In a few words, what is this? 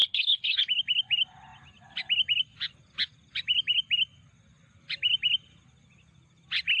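bulbul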